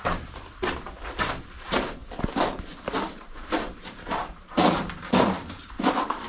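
Footsteps crunching on the loose gravel and rock floor of a mine tunnel, about two steps a second, two of them louder about four and a half seconds in.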